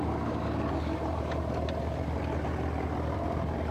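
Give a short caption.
Small Mercury outboard motor running steadily with a low hum, pushing a small boat along through the water.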